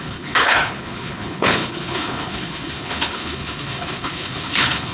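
A whiteboard eraser wiping the board in a few brief rubbing strokes. The second stroke, about one and a half seconds in, starts sharply like a knock.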